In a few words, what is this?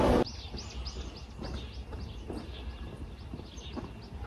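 bird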